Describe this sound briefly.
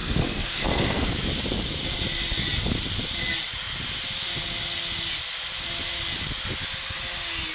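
Angle grinder running at full speed with a steady motor whine.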